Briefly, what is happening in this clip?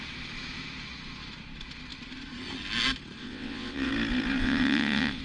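Dirt bike engine heard from on the bike, revving up and dropping off again and again as the throttle opens and shuts through the gears. Scattered sharp knocks and clatter from the rough track run through it.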